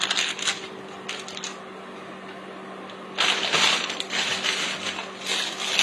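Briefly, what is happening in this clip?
Clear plastic jewellery packets crinkling, with small clicks as earring cards and metal jewellery are set down on a tabletop. The handling comes in bursts with pauses between, over a faint steady hum.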